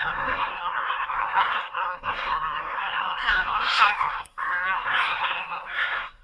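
A flock of waterfowl calling together in a dense, continuous chorus of many overlapping calls.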